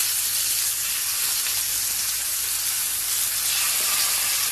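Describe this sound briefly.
Marinated chicken pieces sizzling in hot coconut oil in a frying pan.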